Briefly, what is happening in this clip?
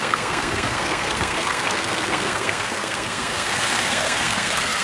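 Water from a pondless waterfall splashing steadily over rocks and running down a rocky stream, with a few brief plinks standing out.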